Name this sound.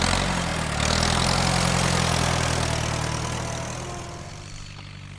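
tractor engine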